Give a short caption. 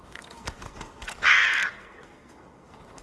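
Crows cawing.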